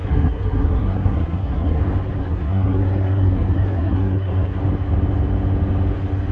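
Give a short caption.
Mercedes-Benz Citaro's OM906hLA six-cylinder diesel engine running steadily as the bus travels at road speed, heard from inside the passenger saloon as a constant low drone mixed with tyre and road noise.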